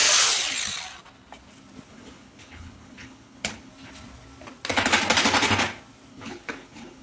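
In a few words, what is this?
angle grinder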